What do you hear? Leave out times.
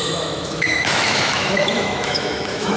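Badminton rally: rackets striking the shuttlecock with sharp cracks.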